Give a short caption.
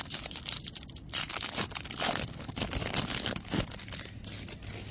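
Baseball trading cards being handled.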